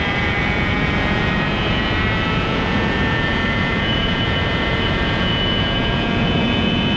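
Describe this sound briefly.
IAME KA100 two-stroke kart engine running at racing revs.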